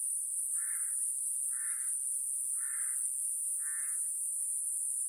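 Iwasaki grass cicada singing a steady, very high-pitched buzz. Over it a bird calls four times, about a second apart.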